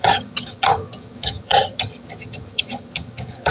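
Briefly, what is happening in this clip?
Wooden spoon scraping and knocking against a pan while stirring and breaking up scrambled eggs.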